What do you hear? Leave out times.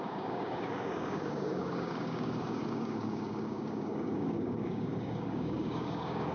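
F-35 fighter's single jet engine running on landing approach with its gear down: a loud, steady rush of noise.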